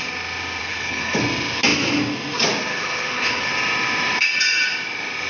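A string of sharp metallic knocks, one every second or so at uneven intervals, over the steady hum of machinery running. The knocks are metal on metal at a cable tray roll forming line being installed.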